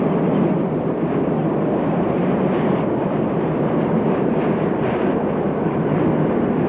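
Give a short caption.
Tour boat under way.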